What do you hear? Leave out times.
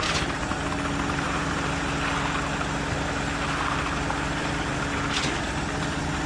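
Ready-mix concrete truck's engine running hard to turn the drum while it discharges concrete down the chute.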